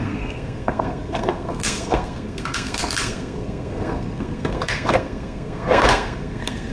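Shell of a steamed red king crab cracking and snapping as it is broken apart by hand, a run of irregular crunches and clicks with the loudest crack about five and a half seconds in.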